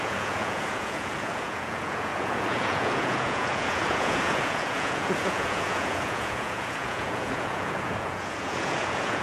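Small waves breaking and washing up onto a shell beach, swelling louder around the middle and again near the end, with wind on the microphone. A couple of faint sharp clicks about five seconds in.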